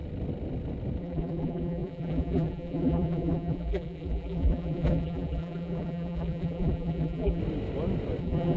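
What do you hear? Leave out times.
Nissan Navara D22 4WD driving slowly along a dirt track.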